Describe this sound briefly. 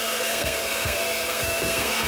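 Electric mixer with a wire whisk beating cake batter, running at a steady speed with a constant whine.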